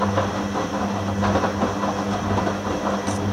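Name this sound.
washing machine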